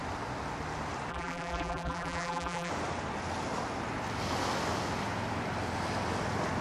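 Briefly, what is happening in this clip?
Steady wash of sea and wind on the shore.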